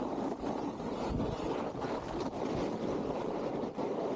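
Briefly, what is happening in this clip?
Wind rushing over an action camera's microphone as a snowboard carves down a firm snow slope, its edge scraping and chattering on the snow in short, uneven rasps.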